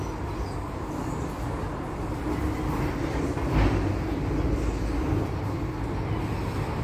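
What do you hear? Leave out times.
MTR M-Train heard from inside the car while running through a tunnel: a steady low rumble of wheels on rail.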